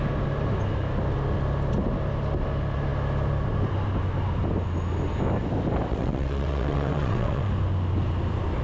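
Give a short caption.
Small Honda scooter's engine running under the rider.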